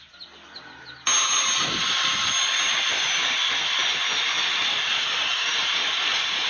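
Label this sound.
angle grinder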